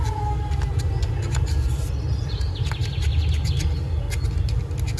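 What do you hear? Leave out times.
Light clicks and taps of plastic juicer parts being handled and fitted together.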